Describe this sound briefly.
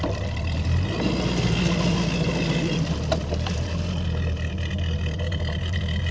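Mercury Pro XS V8 four-stroke outboard running: briefly at speed.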